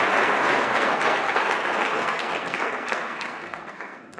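Auditorium audience applauding, loud at first, then thinning and dying away near the end.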